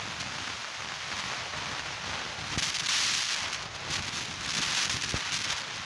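Handling noise from a phone being moved about: a sharp knock about three seconds in, then a crackling rustle of clothing brushing the microphone, with another click a couple of seconds later. Under it runs the steady hiss of an airliner cabin's air.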